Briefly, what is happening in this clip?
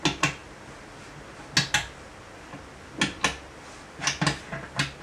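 Metal momentary push buttons on a stainless-steel panel being pressed one after another, each press giving a quick pair of sharp clicks.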